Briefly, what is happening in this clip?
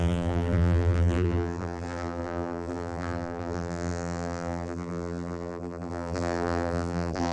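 Hockey skates scraping and carving on rink ice, with scattered sharp clacks of sticks and puck.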